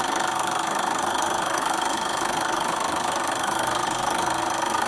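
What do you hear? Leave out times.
Super 8 film projector running with a steady mechanical whir made up of several even tones, showing the film silent with no soundtrack heard.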